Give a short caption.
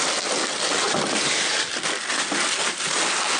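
Large thin plastic packaging bag crinkling and rustling as it is pulled and worked loose by hand, with many sharp crackles.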